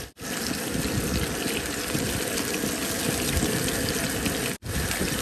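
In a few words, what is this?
frying food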